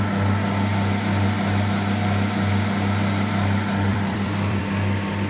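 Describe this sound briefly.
Control switches on a Robland 220 V combination woodworking machine clicking several times.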